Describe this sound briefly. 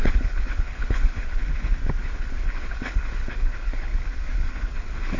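Handling noise from a GoPro camera strapped to a small dog's back as the dog moves about: a steady low rumble of fur and strap rubbing on the camera, with irregular light ticks and knocks.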